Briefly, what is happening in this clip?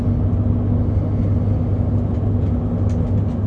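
Cabin noise of an electric passenger train under way, heard from inside the carriage: a steady low hum with scattered sharp clicks.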